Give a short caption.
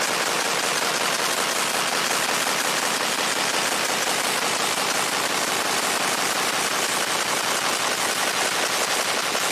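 Fiber laser engraving a steel sledgehammer head: a steady, dense, rapid crackle as the laser pulses ablate the metal.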